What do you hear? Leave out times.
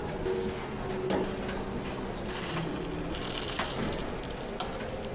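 Takoyaki batter sizzling and bubbling in a hot cast-iron griddle, with a few sharp clicks of metal tongs against the pan.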